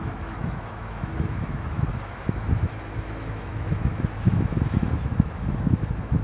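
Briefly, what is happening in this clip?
Wind buffeting the microphone in uneven gusts.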